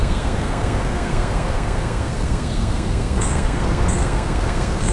Platak, Croatia, Birds - Birds Fly Chainsaw